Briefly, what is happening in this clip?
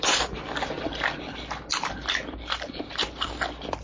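Close-miked eating: a person biting into and chewing pizza, with crunching from the crust and wet, sticky mouth sounds from the cheese.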